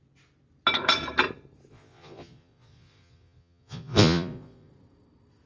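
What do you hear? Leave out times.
Hamilton Beach microwave oven being loaded and started.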